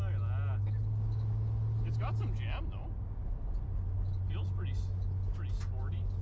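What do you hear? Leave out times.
A 1968 Plymouth Satellite's V8 engine and exhaust droning steadily in the cabin while cruising.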